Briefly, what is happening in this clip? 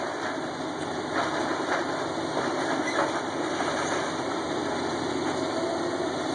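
CAT tracked excavator's diesel engine running steadily under load as it tears down a wood-frame house, with sharp cracks and crunches of splintering timber and debris now and then.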